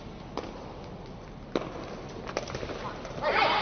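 A few sharp, echoing kicks of a feathered shuttlecock (đá cầu) struck by players' feet. Near the end come loud shouts from players' voices.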